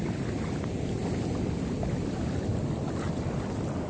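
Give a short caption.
Ocean surf breaking and foamy wash running over the sand in a steady rush, with wind rumbling on the microphone.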